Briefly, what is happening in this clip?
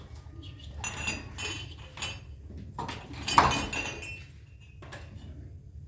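Small glass tea glasses and dishes clinking and clattering as they are handled and set out on a tray.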